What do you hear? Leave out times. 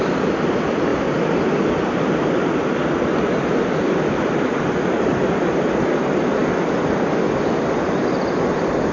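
Steady rush of flowing river water.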